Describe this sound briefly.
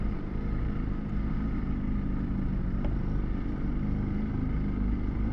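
Motorcycle engine running steadily while riding along a dirt track.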